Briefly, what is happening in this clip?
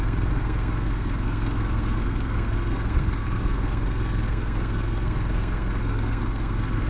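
A motor vehicle's engine idling with a steady low hum.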